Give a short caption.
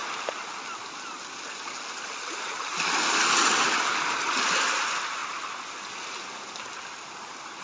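Waves washing onto a beach and drawing back, the surf swelling and ebbing several times.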